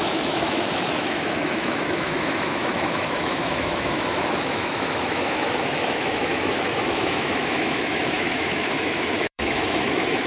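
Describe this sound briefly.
A rocky mountain stream running over rocks: a steady rush of water.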